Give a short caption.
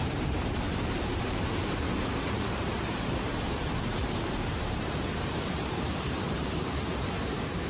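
The Rhine Falls, a broad, high-volume river waterfall, heard close up: a loud, steady rush of plunging water with deep rumble and hiss together.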